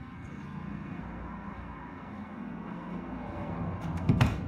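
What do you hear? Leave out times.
Front door of a house being opened.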